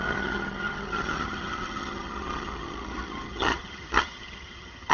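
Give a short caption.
Romet Ogar Caffe 125 motorcycle engine running under way.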